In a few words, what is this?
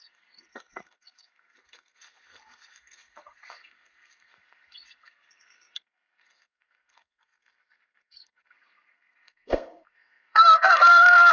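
rooster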